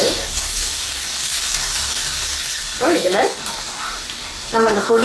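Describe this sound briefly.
A tempering of green chillies frying in hot oil in a kadai, with a steady high sizzle, stirred and scraped with a metal spoon.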